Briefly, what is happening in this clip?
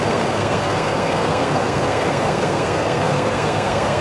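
Airliner flight deck in flight: a steady, even rush of airflow noise with a low, constant hum beneath it.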